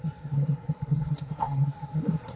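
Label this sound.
mouse click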